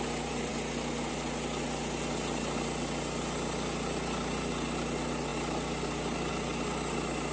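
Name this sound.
small engine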